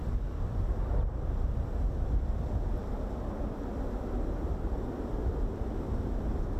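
Jet aircraft engines rumbling at an airfield, mixed with wind buffeting the microphone; the engine noise swells slightly partway through.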